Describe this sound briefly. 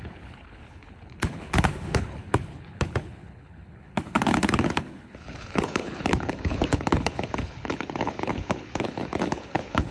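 Fireworks display.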